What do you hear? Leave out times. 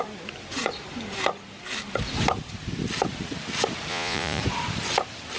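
Cleaver chopping banana flower on a wooden cutting board.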